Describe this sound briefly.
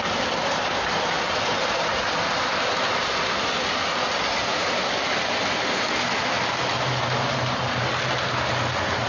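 Two-car OO gauge Class 101 DMU model running along the track: a steady motor whirr, with the wheels clicking over rail joints now and then.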